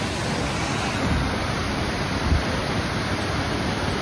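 Waterfall: water pouring down over rocks into a pool, a steady rushing hiss, with one brief low thump about two and a half seconds in.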